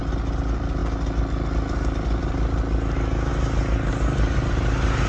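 Snowmobile engines running: a steady engine note throughout, with a snowmobile coming up the trail and getting louder near the end.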